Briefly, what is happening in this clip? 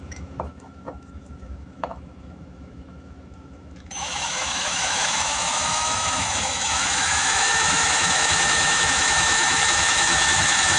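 Cordless drill boring a small hole in a PVC plastic part.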